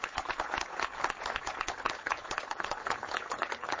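Crowd applauding: many people clapping together in dense, steady applause.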